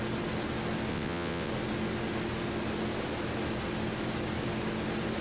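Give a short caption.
Kent KGS618 manual surface grinder running: a steady hiss with a low motor hum.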